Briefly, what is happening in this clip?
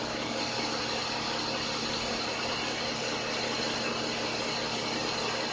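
Steady machine hum of a homemade car-wash pump system running, with several held tones over a hiss.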